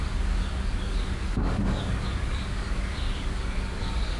cologne stadtgarten, kinderspielplatz platz - cologne, stadtgarten, kinderspielplatz platz 2
klang raum garten - field recordings
May 2008